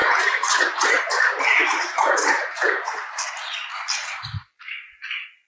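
Audience applauding, the clapping thinning out and dying away about four and a half seconds in, followed by a brief low thump.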